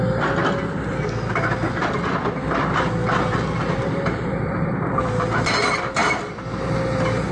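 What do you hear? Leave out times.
Hydraulic rock breaker on a JCB 220 excavator hammering into rock, a steady mechanical racket over the running machine, with a few louder sharp clanks of steel and stone now and then.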